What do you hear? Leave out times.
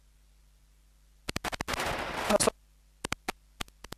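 Marker pen writing on a whiteboard: scattered short clicks and taps as the tip meets the board.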